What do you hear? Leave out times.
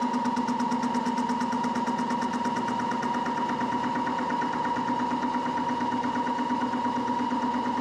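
Moore jig borer running, its spindle turning an offset boring head that is feeding down about three thousandths to bore an internal radius.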